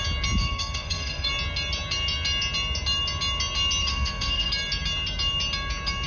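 Railroad grade-crossing warning bells ringing in rapid, even strokes as the crossing signals flash, over a steady low rumble.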